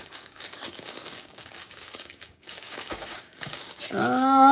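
Clear plastic bag of a diamond-painting kit crinkling and rustling as it is handled and opened. Near the end there is a brief wordless vocal sound from a person.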